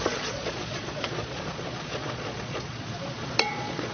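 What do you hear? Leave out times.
Julienned ginger and garlic sizzling in hot oil in an aluminium pot, stirred with a wooden ladle.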